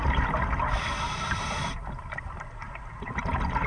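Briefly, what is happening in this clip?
Scuba diver breathing through a regulator underwater.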